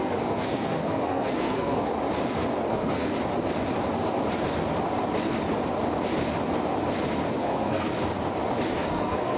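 Electric multiple-unit passenger train passing close by: a loud, steady rush of wheels on rail, with faint regular clicks as the wheels cross rail joints.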